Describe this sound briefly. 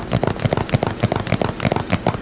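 Close-up ASMR tapping and scratching, a fast, irregular run of small clicks and taps.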